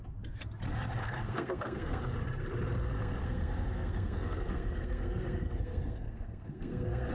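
A small boat's outboard motor running under way. It picks up about half a second in, holds steady, and eases off near the end.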